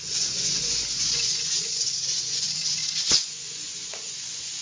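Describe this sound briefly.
Steam hissing steadily from an aluminium pressure cooker's weighted valve.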